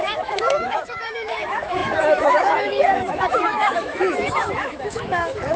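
Several people chattering at once outdoors, adults' and children's voices overlapping with no single speaker standing out.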